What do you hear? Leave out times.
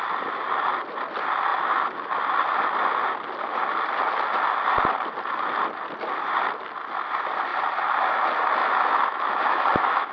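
HPI WR8 Flux brushless electric RC rally car running flat out over loose gravel: tyres crunching and hissing on the stones with the drivetrain running, swelling and easing in waves as it speeds down the straights and slows for corners.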